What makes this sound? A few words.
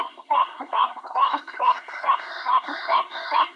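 waterhen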